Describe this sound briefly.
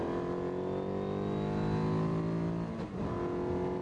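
McLaren M10B Formula 5000 car's 5-litre Chevrolet V8 at racing speed, heard from on board. The engine note climbs and falls repeatedly, with several sudden breaks in pitch.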